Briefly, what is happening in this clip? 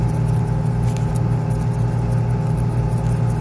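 A steady machine hum, even in level, made of several fixed pitches over a fast low flutter, with faint small clicks and rustles of hands working yarn and hair with a crochet hook close to the microphone.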